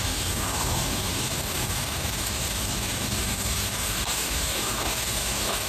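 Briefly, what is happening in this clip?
Beef rolls wrapped around enoki mushrooms sizzling steadily on an electric tabletop grill plate, with scattered small pops and clicks.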